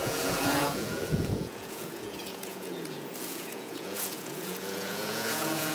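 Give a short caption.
Small petrol engine running, its pitch rising and falling as its speed changes.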